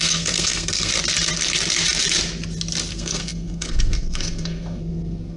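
A seasoning packet shaken over a bowl of chopped chicken, the dry spice rattling out in fast clicks for about two and a half seconds, then a few soft knocks.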